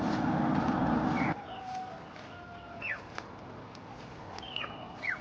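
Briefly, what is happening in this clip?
Small birds chirping.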